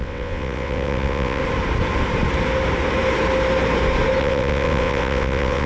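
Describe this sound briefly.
Norfolk Southern diesel locomotives running light through a grade crossing. The lead unit's air horn sounds.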